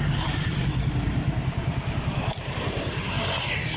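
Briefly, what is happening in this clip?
Motorcycle engine running while riding, picked up by a phone mounted on the handlebars.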